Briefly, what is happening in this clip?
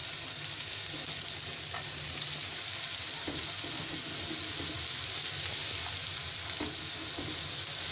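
Diced onion sizzling in hot oil in a nonstick frying pan, with a spatula now and then clicking and scraping against the pan as it is stirred.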